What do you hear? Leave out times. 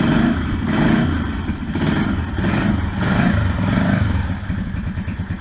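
Freshly rebuilt Honda XL250S single-cylinder four-stroke engine running.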